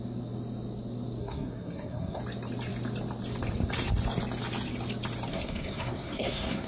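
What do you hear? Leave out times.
Water splashing, trickling and dripping in a hydrographic dip tank as a BB gun stock is pushed through the printed film and lifted out, over a steady low hum.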